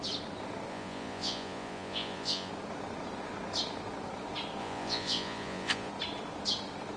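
Eurasian tree sparrow giving short, falling chirps, about a dozen spaced irregularly, over a steady low background hum. A single sharp click about five and a half seconds in.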